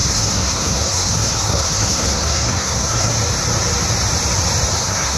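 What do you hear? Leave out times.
Dense chorus of Brood X periodical (17-year) cicadas, a steady high-pitched drone, over the low rumble of highway traffic.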